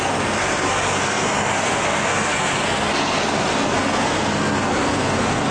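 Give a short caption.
Steady loud rush of churning wake water behind a waterjet-driven CityCat river ferry running at speed. The low hum of its engines sits underneath, with wind buffeting the microphone.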